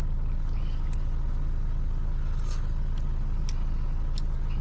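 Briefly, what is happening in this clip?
A vehicle engine idling with a steady low hum, with scattered light clicks and taps over it.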